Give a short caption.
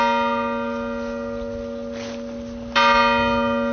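A single church tower bell tolling slowly.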